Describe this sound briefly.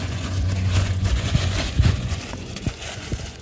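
Thin clear plastic bag crinkling and rustling as it is shaken and handled, with seasoned chicken pieces shifting inside, to mix the marinade.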